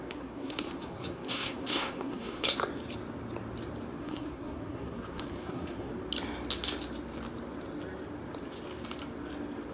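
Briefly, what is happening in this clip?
Close-up eating sounds of boiled crab and shrimp: wet chewing and sucking.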